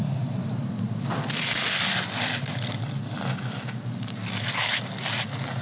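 Dry, gritty lumps crushed and crumbled in the hands, crunching in two main bursts, about one and a half seconds in and again near five seconds, with grit falling into a clay pot. A low steady hum runs underneath.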